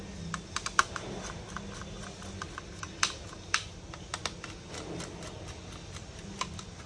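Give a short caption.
Small screwdriver loosening the screws that hold a laptop's copper heat sink to the motherboard: light, irregular clicks and ticks of metal on metal, over a steady low hum.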